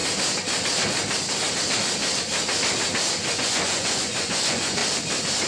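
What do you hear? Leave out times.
A band of large double-headed dhol drums beaten with sticks in a loud, fast, dense rhythm.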